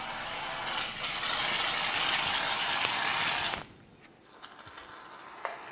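Aerosol can of shaving cream spraying foam in one long hiss that cuts off about four seconds in, followed by a few faint clicks.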